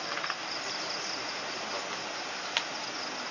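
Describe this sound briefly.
Steady high-pitched insect buzz.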